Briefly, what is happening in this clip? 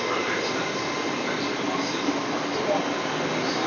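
Hitachi Class 802 bi-mode train running slowly alongside the platform as it arrives, with steady whining tones over the rumble of the coaches.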